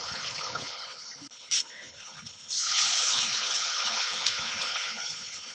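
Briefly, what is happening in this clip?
Batter and fritters deep-frying in hot oil in a steel kadai, with a steady sizzling hiss.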